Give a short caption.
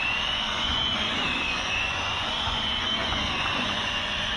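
Arrma Felony 1/7-scale brushless electric RC car running hard on asphalt: a high motor whine that rises and falls with the throttle, over tyre and road noise.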